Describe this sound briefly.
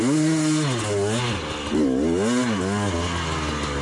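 Enduro dirt bike engine revving hard and repeatedly on a steep muddy climb.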